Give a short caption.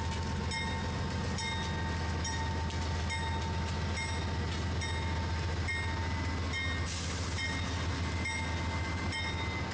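Union Pacific GE diesel-electric locomotives rumbling slowly past at a grade crossing.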